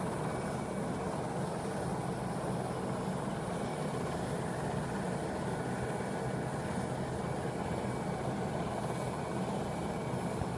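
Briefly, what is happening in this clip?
Westland Sea King rescue helicopter running on the ground with its rotors turning: a loud, steady turbine whine over rotor noise that does not change.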